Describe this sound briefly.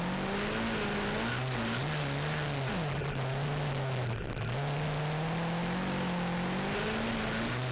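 Midget race car engine heard from the cockpit at racing speed, its pitch rising and falling as the car accelerates down the straights and lifts for the turns.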